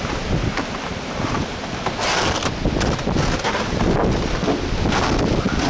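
Storm-force wind gusting through evergreen trees, with heavy wind buffeting on the microphone. The gusts surge with a rushing hiss about two seconds in and again near the end.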